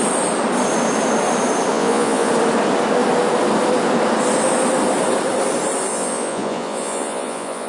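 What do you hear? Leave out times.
Electric commuter train running past close by, with a motor whine that rises slowly in pitch as it picks up speed and brief high wheel squeals.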